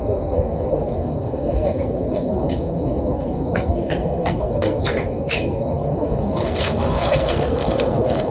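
Crickets and other insects trilling steadily. A string of short clicks comes about four to five seconds in, and a brief rustle near seven seconds.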